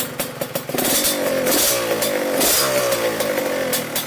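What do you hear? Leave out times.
Yamaha RX-King 135cc two-stroke single-cylinder engine running through a full stainless exhaust, with a quick, even popping beat at idle.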